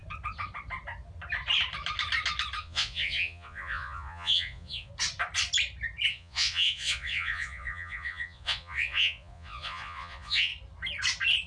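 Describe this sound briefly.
Budgerigar warbling chatter: a fast, unbroken run of short chirping notes mixed with many sharp clicks.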